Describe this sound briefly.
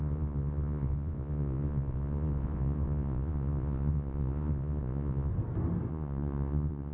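Road and wind noise heard inside a car driving at highway speed.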